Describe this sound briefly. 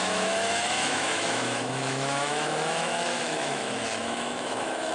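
Several race car engines running and revving, overlapping, their pitch rising and falling over and over as cars drive past.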